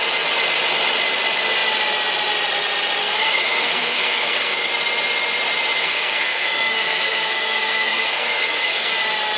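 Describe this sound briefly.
Corded electric drill running at low speed, its motor whining steadily as the bit cuts down through a Model T Ford engine's valve guide by way of the lifter bore, to bring the guide in line.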